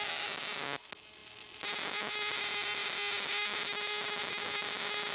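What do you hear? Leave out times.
Homemade buzz coil, a canister ignition coil switched by a self-interrupting five-pin automotive relay, buzzing steadily while its spark plug arcs continuously to a metal bar.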